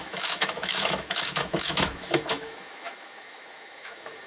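Socket ratchet clicking as a 14 mm bolt is wound into an engine crankcase, a run of quick clicks about three a second that stops about halfway through.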